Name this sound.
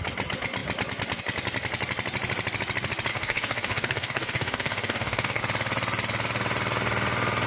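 diesel engine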